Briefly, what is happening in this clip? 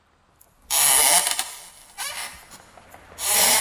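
A person breathing slowly and heavily.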